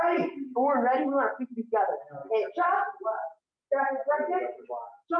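A person's voice speaking in short phrases with brief pauses; no other sound stands out.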